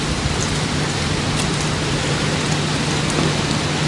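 Steady hiss of background noise with a faint low hum underneath and a few faint, scattered ticks.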